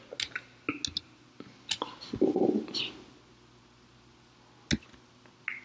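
Scattered single clicks, about eight, as a computer keyboard and mouse are worked, with a brief low murmur about two and a half seconds in.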